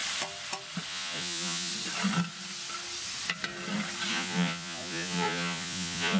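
Onions, green chillies and coriander leaves frying in hot oil in a large metal biryani pot, sizzling steadily while a long-handled ladle stirs them around the pot, with a few short sharp scrapes of the ladle against the metal.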